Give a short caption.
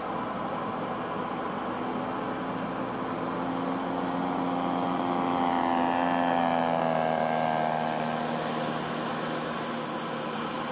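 Single-cylinder two-stroke DLE 55 petrol engine of a large radio-controlled Tiger Moth biplane model running steadily in flight.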